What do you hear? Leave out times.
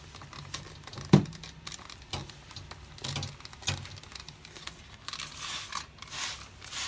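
Spraying and wiping a bathroom mirror.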